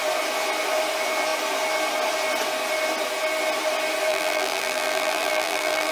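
Sieg SC4 benchtop lathe running under power, with its cross-slide power feed engaged: a steady motor and gear whine at an even pitch.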